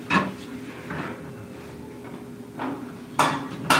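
Dishes and kitchen utensils clinking and knocking on a counter: a few scattered clatters, then several sharper ones near the end.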